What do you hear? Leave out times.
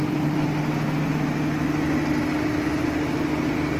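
Six-cylinder turbocharged diesel engine of a Tsuzumi TDG-250 kVA generator set running steadily at its rated speed of about 1500 rpm, with no electrical load on it.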